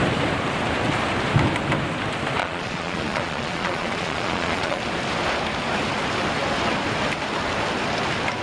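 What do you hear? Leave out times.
Heavy rain mixed with hail pelting the ground and roofs: a dense, steady hiss with scattered sharp ticks from hailstone impacts.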